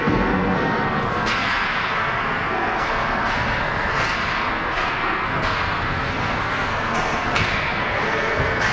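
Ice hockey game in play in a rink: a steady wash of rink noise with several sharp knocks of sticks and puck spread through it.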